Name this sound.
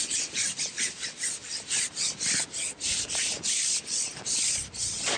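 fishing pole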